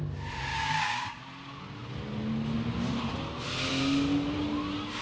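Cars braking hard, with tyres skidding and squealing in two bursts, about half a second in and again from three and a half seconds, over engine noise that rises in pitch.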